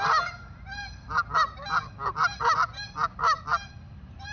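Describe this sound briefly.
A flock of Canada geese honking in quick, repeated calls.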